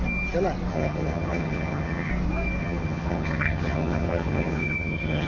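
Steady low hum of a running vehicle engine under the murmur of a walking crowd, with three short high beeps about two seconds apart.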